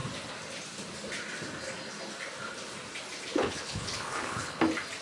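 Steady running water: hot spring water flowing into a bath behind the door. A few soft knocks come through it about three and a half and four and a half seconds in.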